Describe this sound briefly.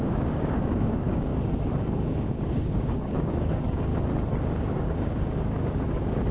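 Steady, loud wind buffeting the microphone from travelling at speed in an open vehicle, with a low rumble of the vehicle running underneath.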